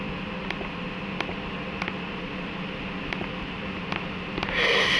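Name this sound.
touchpad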